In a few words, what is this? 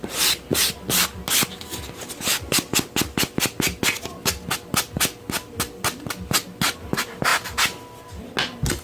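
sanding sponge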